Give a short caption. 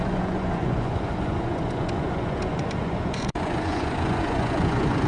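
A motor vehicle's engine running steadily, with a low rumble.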